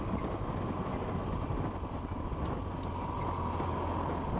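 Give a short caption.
Motorcycle engine running steadily at modest road speed, mixed with wind noise on the microphone.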